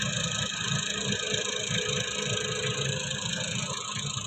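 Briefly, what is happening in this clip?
Excavator's diesel engine and hydraulics working steadily as it scoops sand and tips it into a tractor trolley, with a few sharp knocks.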